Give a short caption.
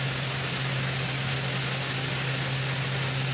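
Steady low machine hum with a constant hiss over it, unchanging throughout, as from a small motor running continuously.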